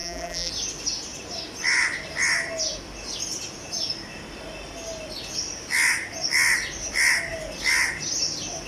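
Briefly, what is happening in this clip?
A crow cawing in short harsh calls, singly or in quick runs of two to four.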